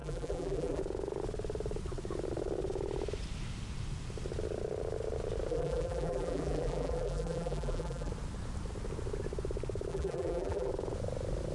Malton, UK - frogs and toads ...
common frogs and common toads ... xlr sass on tripod to zoom h5 ... time edited unattended extended recording ...
Yorkshire and the Humber, England, United Kingdom, 12 March 2022, 23:10